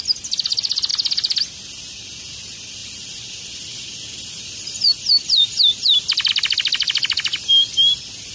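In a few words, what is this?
canary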